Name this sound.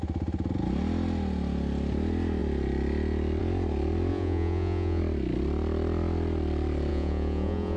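dirt bike engine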